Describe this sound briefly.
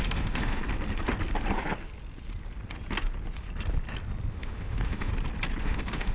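Mountain bike descending a dirt forest trail: tyres running over dirt, stones and leaves, with wind buffeting the microphone and frequent clicks and rattles from the bike.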